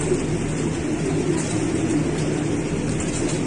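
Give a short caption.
Pigeons cooing in a loft, many birds at once, making a steady, unbroken sound that never pauses.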